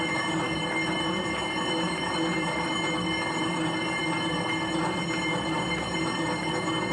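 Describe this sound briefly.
Stationary exercise bike running steadily under hard pedalling: a continuous mechanical whir with several fixed high-pitched tones and a slight rhythmic pulse underneath.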